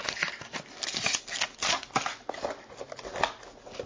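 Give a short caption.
Cellophane wrap being torn and crinkled off a trading-card mini-box by hand, in irregular crackles.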